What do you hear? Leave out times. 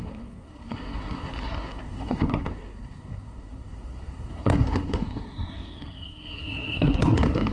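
Fireworks display: one sharp bang after another, often several in quick succession, over a continuous noisy rumble.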